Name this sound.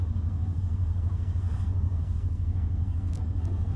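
engine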